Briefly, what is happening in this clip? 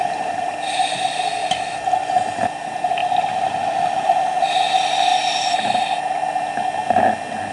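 Scuba diver breathing through a regulator underwater.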